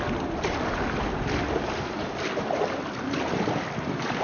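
Canoe paddles dipping and pulling through the water in quick regular strokes, a splash a little more often than once a second, as two paddlers drive an open canoe at racing pace.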